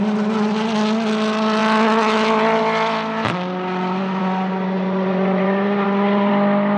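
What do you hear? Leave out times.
Volvo S60 Polestar TC1 touring car's turbocharged 1.6-litre four-cylinder engine accelerating hard past at full throttle, revs climbing as it goes by close.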